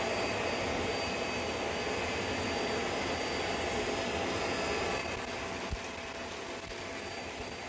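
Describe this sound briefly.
Hoover React Powered Reach Premier vacuum cleaner running steadily as it is pushed over a hard tile floor, its motor whine carrying a steady high tone.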